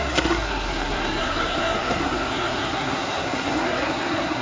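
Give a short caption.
Amarey A900 robot vacuum running over car carpet: a steady hum of its suction motor and brushes, with a couple of faint ticks.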